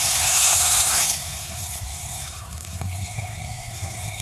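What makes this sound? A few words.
dripping water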